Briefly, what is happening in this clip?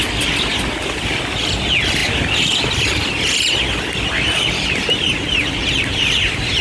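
A dense chorus of many birds chirping from trees, short quick falling chirps overlapping without a break.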